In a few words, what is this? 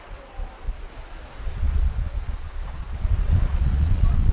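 wind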